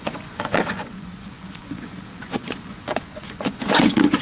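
Plastic clicks and knocks from a robotic pool cleaner's lid and filter canister being opened and handled. There is one sharp knock about a second in, a few light clicks, and a quick cluster of knocks near the end as the canister is gripped.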